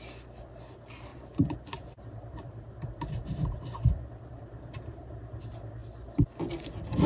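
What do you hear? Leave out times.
Flat-pack shelf panels of particleboard and small wooden pegs being handled during assembly: scraping and rubbing, broken by several sharp knocks.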